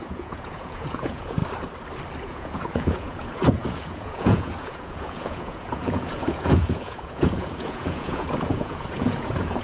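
Wind buffeting the microphone over choppy water, with the irregular splashes of a double-bladed paddle dipping on alternate sides of a canoe.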